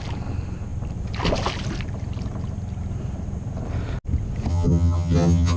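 A hooked bass splashing at the water's surface beside a boat, over a steady low rumble. About four and a half seconds in there is a sharp thump, the loudest sound, followed by a few smaller knocks.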